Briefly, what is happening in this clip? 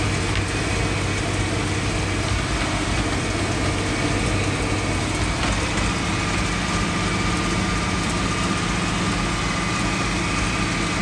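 Farm tractor engine running steadily while driving down the road, heard from inside the cab.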